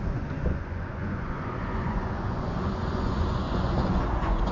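Steady low rumble of road traffic crossing the bridge, swelling a little in the second half as vehicles go by.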